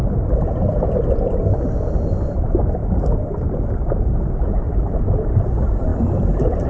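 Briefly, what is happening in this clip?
Underwater ambience.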